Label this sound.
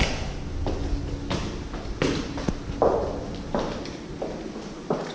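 footsteps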